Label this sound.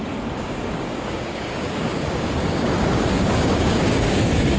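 ocean waves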